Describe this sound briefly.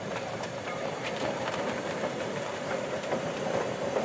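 Steam road roller moving along a gravel track, hissing steam with a clatter of its running gear and rolls, and a steady tone underneath.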